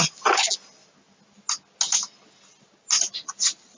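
The tail of a woman's goodbye, then a few scattered computer clicks in near-quiet: one just before two seconds in, a couple around two seconds, and a quick run of small clicks about three seconds in.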